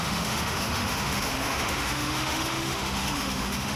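Engine of an armoured military vehicle running steadily as it drives along a street, with a faint tone that slides in pitch about midway.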